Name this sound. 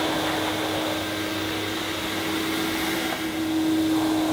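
vacuum cleaner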